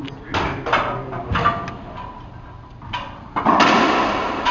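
Racquetball ball and racquet impacts echoing around an enclosed court: a series of sharp hits and bounces, the loudest about four seconds in, each followed by the court's ringing reverberation.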